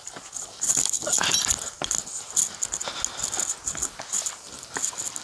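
Footsteps scuffing and crunching over rough rock strewn with dry leaves: a run of louder scrapes and clicks between about a half and one and a half seconds in, then scattered light clicks.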